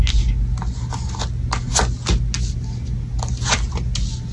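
Tarot cards being drawn from the deck and laid down on a cloth-covered table: faint, irregular flicks and taps of card stock, about a dozen over a few seconds.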